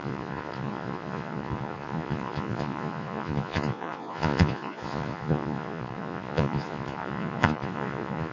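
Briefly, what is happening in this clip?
Typing on a computer keyboard: irregular keystroke clicks in quick runs with short pauses, some strokes louder than others, over a steady background noise.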